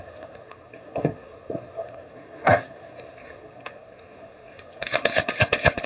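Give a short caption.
A few separate sharp taps and clicks.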